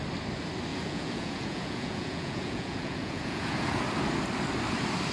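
Surf breaking and washing up a beach: a steady rushing wash, swelling a little louder as a wave breaks about four seconds in.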